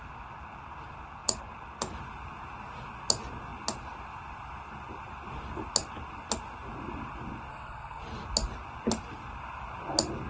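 Computer mouse clicking in pairs about half a second apart, four pairs and a single click near the end, over faint room hiss.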